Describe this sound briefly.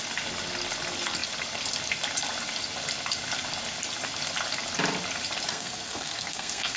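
Breaded pork cutlet (tonkatsu) deep-frying in hot oil.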